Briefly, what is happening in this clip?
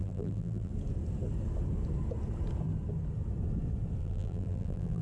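Wind buffeting an action camera's microphone on an open boat: a loud, steady low rumble that rises and falls, with a few faint ticks.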